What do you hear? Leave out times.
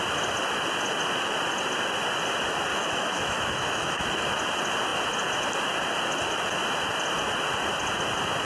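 Steady, even outdoor rushing noise with no distinct events, like water flowing.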